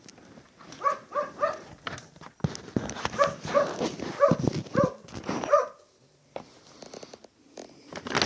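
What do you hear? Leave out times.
A thick plastic sack of dry cat food crinkling and being torn open by hand. Several times, an animal gives quick runs of three to six short, high calls.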